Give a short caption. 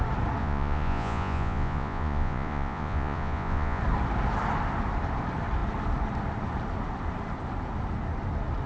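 Car driving on the road.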